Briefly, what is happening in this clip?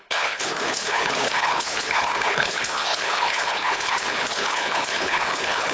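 Many marbles rolling and clicking down a plastic Duplo-block marble run.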